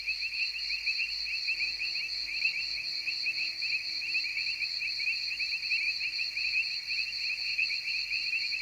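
Background night ambience: a steady chorus of chirping insects, trilling at two high pitches. Faint steady tones sit underneath from about one and a half seconds in until near the end.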